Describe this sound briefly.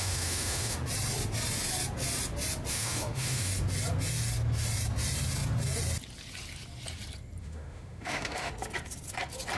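Aerosol spray paint hissing in a few short bursts.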